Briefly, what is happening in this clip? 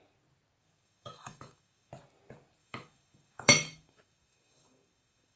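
Metal spoon knocking against a glass mixing bowl while stirring flour into a thickening cookie dough: a handful of irregular clinks.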